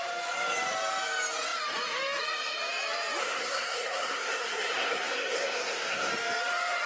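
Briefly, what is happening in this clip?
Several 1/8-scale nitro on-road RC race cars' small two-stroke glow engines running hard, their high-pitched whine rising and falling over and over as they accelerate and lift through the corners. Several engines overlap at different pitches.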